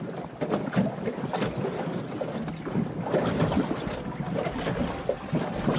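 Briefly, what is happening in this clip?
Wind on the microphone and choppy water splashing against the hull of a small boat at sea, with irregular knocks and slaps.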